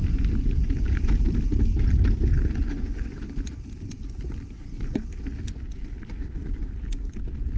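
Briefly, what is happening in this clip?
Mountain bike descending a dirt trail, heard from a GoPro.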